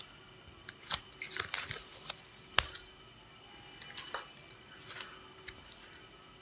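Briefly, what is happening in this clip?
Fresh eucalyptus sprig handled close to the microphones, a leaf being pulled off: a series of sharp snaps and crinkly leaf rustles.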